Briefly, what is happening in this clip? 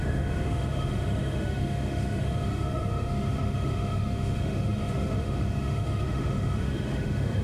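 Helicopter in flight heard from inside the cabin: steady, loud rotor and engine noise with a high, steady turbine whine over it.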